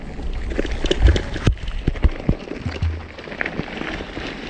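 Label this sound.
surf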